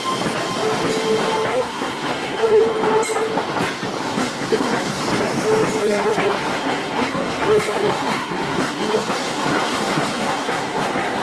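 Keihan 13000-series electric train rolling slowly along the platform, its wheels clattering over rail joints. Short squeals or whines come and go over the running noise.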